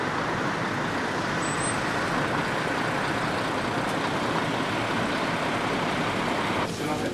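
Steady hum of city road traffic. About six and a half seconds in it cuts to a quieter indoor ambience with a few faint clicks.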